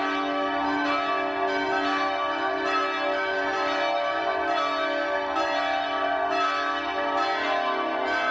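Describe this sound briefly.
Swinging church bell, bell no. 4 of the former Christophoruskirche, ringing steadily with struck tones that overlap and keep sounding between strokes.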